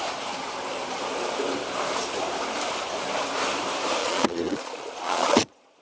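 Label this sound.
water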